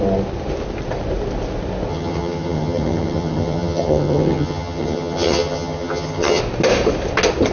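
A quick run of sharp cracks and knocks starting about five and a half seconds in, the two loudest close together near the end: airsoft BBs striking the doorway and walls close by under incoming fire.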